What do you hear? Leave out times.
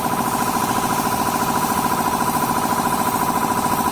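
Air compressor running steadily to feed a hot-air plastic welding machine, with a constant high whine over its hum.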